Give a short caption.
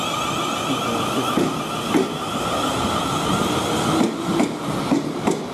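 A South Western Railway Class 450 Desiro electric multiple unit pulling away: a steady whine from its traction motors.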